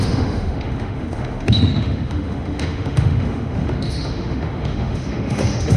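Basketball dribbled on a sports-hall floor during play, a series of sharp bounces with the loudest about one and a half seconds in, along with short sneaker squeaks and faint players' voices.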